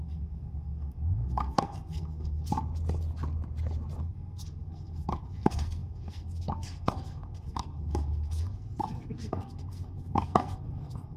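Handball rally: the small rubber ball is struck by hand and smacks off the concrete wall and floor in sharp, irregular slaps starting about one and a half seconds in, with sneakers shuffling on the court. A steady low hum runs underneath.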